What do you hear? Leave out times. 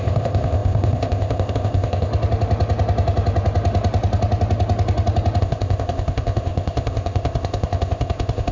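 Vintage tractor engine running steadily at a constant speed, with a rapid, even beat of firing pulses.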